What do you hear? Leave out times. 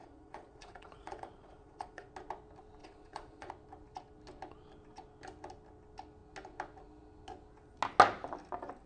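Small, irregular metallic clicks and taps as coaxial cable connectors are threaded on and tightened with a small wrench, over a steady hum.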